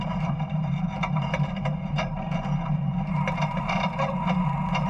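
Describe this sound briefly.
Jet truck's engine running steadily at low speed as the truck rolls slowly, with frequent ticks and rattles over it.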